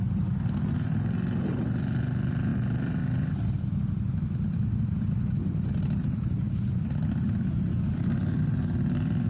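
ATV engine running steadily at an even speed, loud and close.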